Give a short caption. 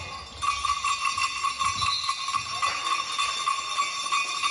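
A handheld bell rung over and over.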